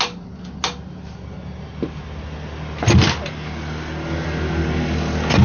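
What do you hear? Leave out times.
Repeated kick-starting of a Suzuki Satria FU drag bike's high-compression single-cylinder engine, bored out with a 70 mm piston. The engine catches only in short spurts that rise and die away, with several sharp bangs between the kicks.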